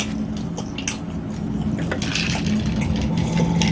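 A person drinking water from a glass, sipping and swallowing, with a few light clicks in the first second or so.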